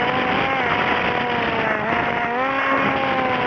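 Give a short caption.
Model aircraft's motor running steadily, heard from the camera on board.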